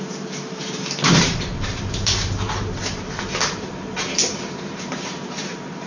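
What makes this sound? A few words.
fridge door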